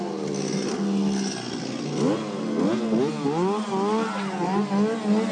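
Chainsaw engine running loud, revved up and down again and again so its pitch keeps rising and falling over a steady low drone, with a sharp rev just as it starts and a fast wavering run of revs in the second half.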